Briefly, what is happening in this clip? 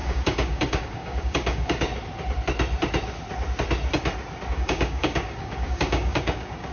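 Sotetsu electric commuter train passing at speed.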